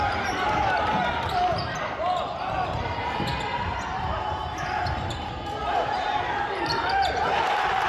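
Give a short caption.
Basketball game in a gym: a ball dribbling on the hardwood floor, sneakers squeaking in short rising and falling chirps, and players and spectators shouting.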